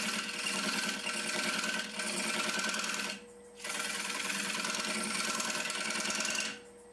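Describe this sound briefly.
A turning tool cutting the inside of a spinning wooden sphere on a lathe, making a steady scraping cut over the lathe's hum.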